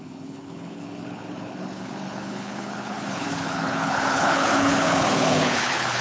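1999 Chevrolet Silverado 2500's stock 6.0-litre LQ4 V8 running through a Summit Racing dual-chamber muffler on a 3-inch exhaust as the truck drives up and passes by. It grows louder to a peak about four and a half seconds in, then fades as it moves away.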